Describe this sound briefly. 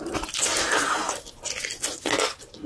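Close-miked crunching and chewing of crispy fried chicken in red sauce: dense crisp crackles from bites into the fried crust, with steady chewing between them.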